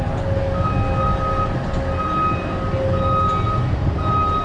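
Compact track loader's backup alarm beeping about once a second, starting about a second in, over the steady running of its engine.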